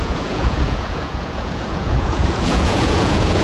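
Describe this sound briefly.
Sea waves washing onto the shore.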